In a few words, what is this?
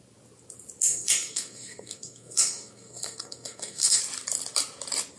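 adhesive tape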